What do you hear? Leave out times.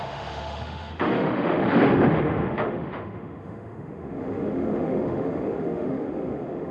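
Jet aircraft noise building up.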